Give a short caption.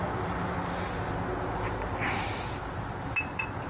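Metal parts of a camshaft clinking against the engine block as the roller cam is eased through its last bearing.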